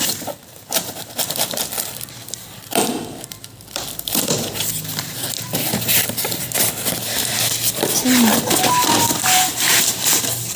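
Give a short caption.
A cardboard box being opened by hand.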